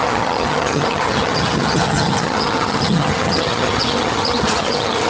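Honeybees buzzing around a busy hive, a steady hum, with a few soft thumps.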